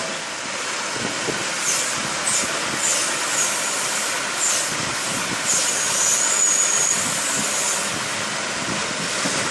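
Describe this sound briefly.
1996 John Deere 710D backhoe loader's diesel engine running while the backhoe is worked.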